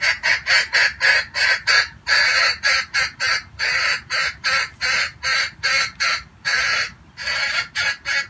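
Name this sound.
junglefowl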